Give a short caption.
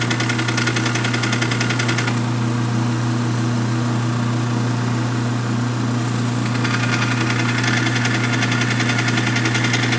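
Small belt sander running with a diamond-grit belt, a carbide saw tooth held against it and ground, with a fast even knocking from the bump at the belt's taped joint.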